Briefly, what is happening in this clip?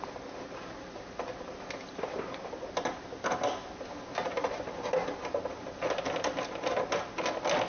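Hard plastic RC truck body parts and small metal fittings clicking, tapping and knocking irregularly as a cabin piece is pressed and lined up into the body.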